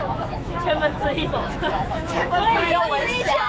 Houbi, Tainan - inside the Trains
Many students in the train, Sony ECM-MS907, Sony Hi-MD MZ-RH1